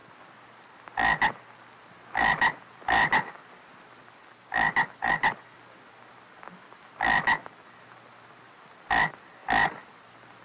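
A frog croaking: short loud croaks, mostly in close pairs, repeated every second or two.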